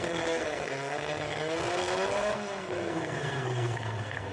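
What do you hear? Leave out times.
Competition hot saw, an oversized chainsaw driven by a converted vehicle engine, running loud and steady.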